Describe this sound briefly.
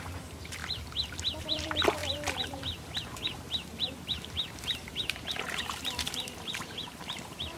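Hands splashing and sloshing in shallow muddy water.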